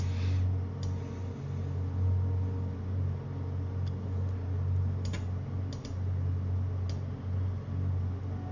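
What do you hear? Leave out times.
Scattered clicks of a computer mouse and keyboard, about a dozen spread irregularly, over a steady low hum.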